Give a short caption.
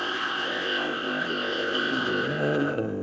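BMW E36 coupe doing a burnout: the engine is held at high revs and the rear tyres squeal.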